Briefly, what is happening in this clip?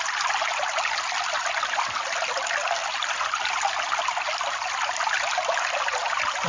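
Steady rushing of a flowing stream over stones.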